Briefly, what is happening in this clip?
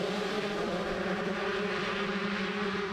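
Motocross bike engine running hard at a steady high pitch.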